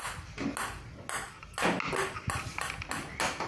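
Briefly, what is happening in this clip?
Table tennis ball bounced repeatedly on the bare wooden face of a Yinhe Bake U-1 VB blade.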